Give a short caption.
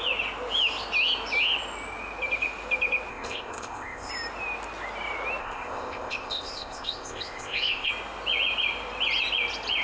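Several songbirds singing in short chirps, rapid trills and down-slurred notes, over a steady background hiss.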